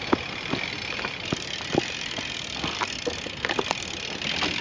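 BMX bike being walked along a dirt trail: irregular clicks, knocks and rattles from the bike and footsteps, over a steady hiss.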